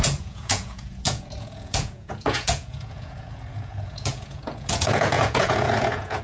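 Two spinning Beyblade Burst tops clashing in a plastic stadium: sharp plastic clacks about once a second, with a denser flurry of hits a little past four and a half seconds in as a red ring is knocked off one top.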